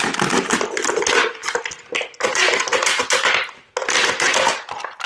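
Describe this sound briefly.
Utility knife blade cutting through the thin wall of a 2-litre plastic bottle.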